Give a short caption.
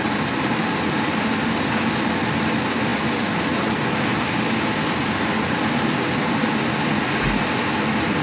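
Steady hiss and rush of spiny lobster halves sizzling on a hot flat-top griddle, mixed with a kitchen extractor hood running. The sound is even throughout.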